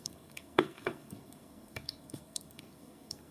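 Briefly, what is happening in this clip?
Soft, sticky slime being stretched, folded and squeezed by hand, giving off irregular sticky clicks and little pops, sometimes in quick clusters, with quiet gaps between.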